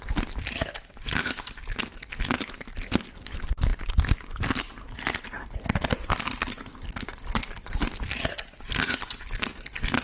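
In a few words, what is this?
dog chewing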